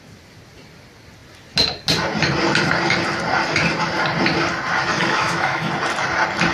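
Electric meat grinder switched on with a sharp click about one and a half seconds in, then running steadily with a constant hum while pork mince is pushed through its sausage-stuffing nozzle into the casing, with scattered small clicks and knocks.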